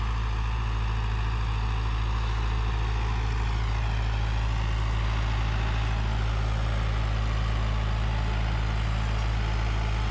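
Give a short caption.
Tractor diesel engine running steadily under load while pulling a harrow, a constant low drone.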